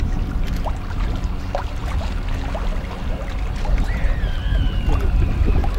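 Outboard motor of a small inflatable rescue boat running with a steady low rumble. A brief high falling call comes about four seconds in.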